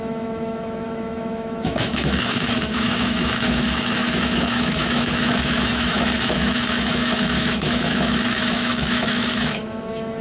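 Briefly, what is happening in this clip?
Wire-feed welder running two welds on a shopping cart's steel tube frame.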